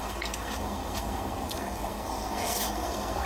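Wooden spoon and fork clicking and scraping against a ceramic plate, a few light clicks with a short scrape about two and a half seconds in, over a steady low hum.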